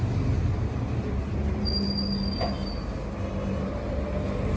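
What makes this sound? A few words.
rumble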